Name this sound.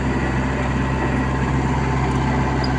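excavator engine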